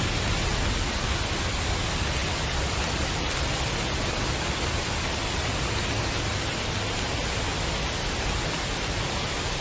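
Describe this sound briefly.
Heavy rain falling in a steady, even hiss, with no thunder or separate drops standing out.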